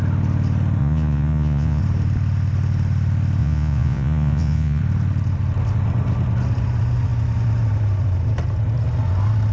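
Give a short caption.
Motorcycle engine running steadily while ridden along a street, with wind and road noise.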